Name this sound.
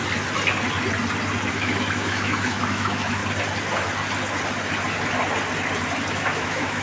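running water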